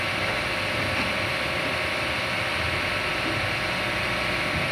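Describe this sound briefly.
Sawmill machinery running steadily inside the mill hall, an even, loud, hissing mechanical din.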